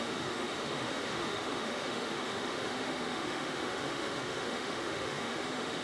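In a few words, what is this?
gas torch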